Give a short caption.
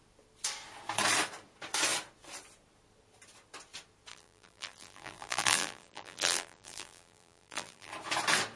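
Book pages being ripped out and torn in half by hand.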